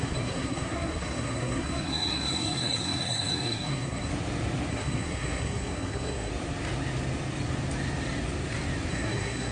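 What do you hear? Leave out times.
Steady low rumble of road traffic on a city avenue.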